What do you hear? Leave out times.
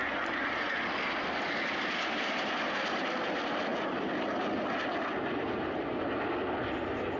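Formation of Canadair NF-5 jets with twin J85 turbojets flying overhead.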